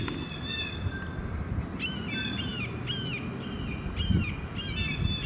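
Birds calling: a run of short, arched calls repeating about twice a second from about two seconds in, over a low, steady rumble of background noise.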